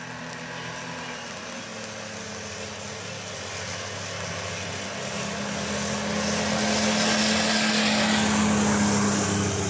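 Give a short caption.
A car passing close by.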